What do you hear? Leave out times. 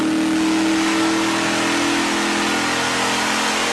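2012 Ford F-150 SVT Raptor's 6.2-litre V8, fitted with a Stainless Works cat-back exhaust and an Airaid cold air intake, running on a chassis dyno.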